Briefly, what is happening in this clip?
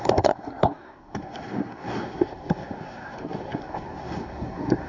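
Handling noise from a laptop and its diagnostic cable being moved about inside a car cabin: scattered clicks and knocks.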